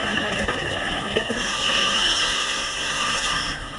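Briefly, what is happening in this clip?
Underwater ambience through a camera housing.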